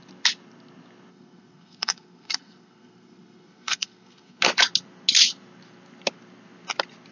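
Scattered small clicks and crackles of a perfume box and its wrapping being handled and opened, with the loudest a little past halfway.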